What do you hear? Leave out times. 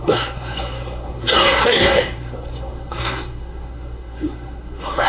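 A person coughing several times, likely from hookah smoke.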